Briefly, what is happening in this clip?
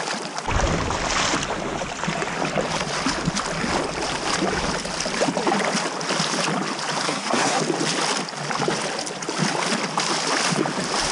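Kayak paddle strokes on calm sea water: blades dipping, splashing and dripping in an uneven rhythm, with wind buffeting the microphone at times.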